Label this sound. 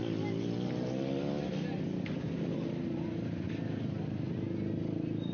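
motorcycle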